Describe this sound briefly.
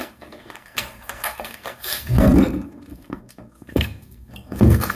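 A person biting and chewing banana close to the microphone: many small wet mouth clicks and smacks.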